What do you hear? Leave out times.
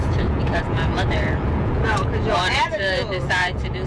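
Steady low rumble of a moving car, heard from inside the cabin, under a woman talking.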